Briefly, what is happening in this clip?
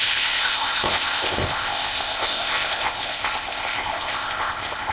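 Beaten eggs sizzling in a hot frying pan, a steady hiss.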